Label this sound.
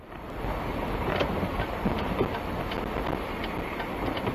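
vehicle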